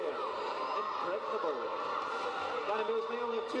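Commentary by the roller derby announcers, with no other sound standing out.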